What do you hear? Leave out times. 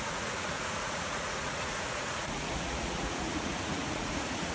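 Small cascades on Big Sandy Creek, water rushing steadily over and between boulders.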